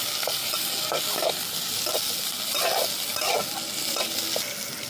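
Flat metal spatula scraping and knocking against a metal karahi in about a dozen irregular strokes while garlic cloves, chopped onion and ginger fry in oil with a steady sizzle underneath.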